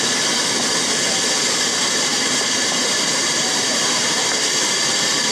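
Peckett 0-4-0 saddle-tank steam locomotive running slowly with a short train of coaches, steam hissing steadily.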